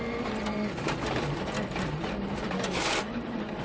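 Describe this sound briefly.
Ford Fiesta RS WRC rally car's turbocharged four-cylinder engine running hard.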